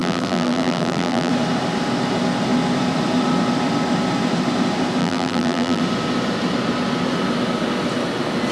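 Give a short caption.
Steady electrical hum and fan noise of a running DingTec ZL3000-S high-frequency PVC welding machine.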